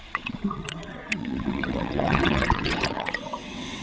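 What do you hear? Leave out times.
Scuba diver breathing underwater through a regulator.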